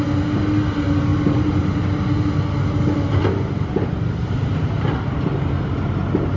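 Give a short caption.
Komatsu PC200 excavator's diesel engine running steadily as the machine swings and digs, with a steady hum over the rumble. A few light knocks come through.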